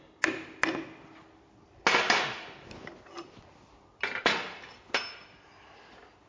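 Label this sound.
hammer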